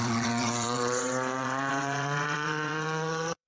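Rally car engine running hard at steady high revs, its pitch rising slowly as the car drives through the gravel corner. The sound cuts off abruptly about three and a half seconds in.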